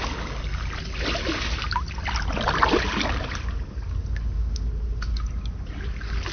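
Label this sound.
kayak paddling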